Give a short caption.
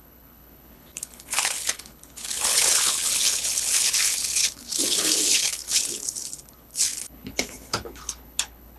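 Kitchen handling noises.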